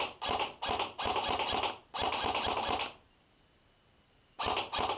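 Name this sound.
airsoft gun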